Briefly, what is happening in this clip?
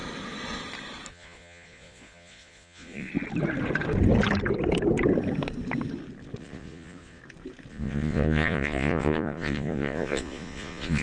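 Scuba diver's regulator breathing underwater.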